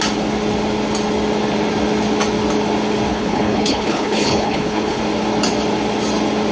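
Metal spoon stirring and basting hassa curry in a nonstick wok, giving about eight light clinks against the pan, spread every second or so, over a steady hum and the hiss of the simmering pot.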